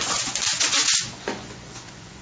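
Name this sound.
dog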